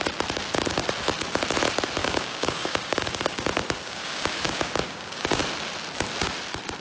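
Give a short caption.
Aerial fireworks going off in a dense, rapid barrage of bangs and crackling.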